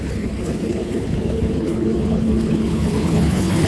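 Motor vehicle engines running with a steady low rumble, growing slightly louder.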